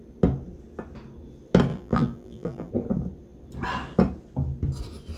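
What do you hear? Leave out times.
Scattered light clinks and scrapes of metal cutlery: a spoon knocking and stirring in a ceramic coffee mug and a knife and fork on a plate.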